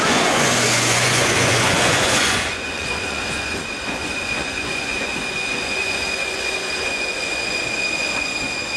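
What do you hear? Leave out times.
Paris Métro train moving through a station.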